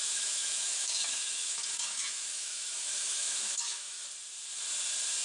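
Steady loud hiss that dips briefly about three and a half seconds in, with a few faint clicks of steel flat bar being handled.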